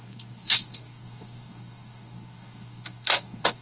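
Rigid plastic trading-card holders clicking as they are handled and set down on a stack of cards: a few short sharp taps, the loudest about three-quarters of a second in, then three more near the end.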